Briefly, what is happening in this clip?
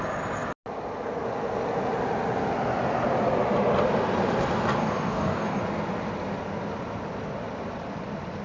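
Steady road traffic noise.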